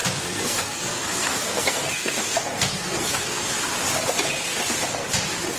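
Soup filling line running: the chain conveyor and machinery make a steady hissing rattle, with sharp clicks at irregular intervals of about a second.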